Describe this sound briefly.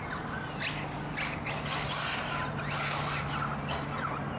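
Kyosho MP9e electric 1/8-scale buggy running laps on a dirt track, its motor and tyres coming and going and growing louder several times as it passes, over a steady low hum.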